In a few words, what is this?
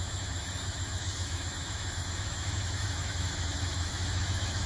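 diesel locomotive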